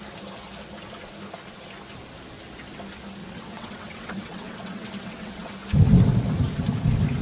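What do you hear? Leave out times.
Steady heavy rain, with two rolls of thunder.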